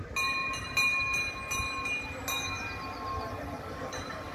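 Bell of a trackless park land train ringing in a quick series of strikes for about two and a half seconds, then fading.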